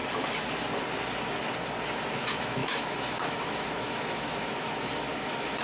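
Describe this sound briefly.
Kitchen knife tapping and scraping lightly on a wooden cutting board while the thin skin is peeled from a bigfin reef squid mantle.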